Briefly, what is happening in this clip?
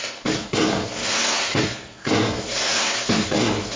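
Leegendary Fireworks' Waltz of Jujube, a 16-shot large-caliber aerial cake, firing.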